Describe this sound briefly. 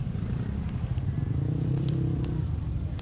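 Steady low rumble of street traffic.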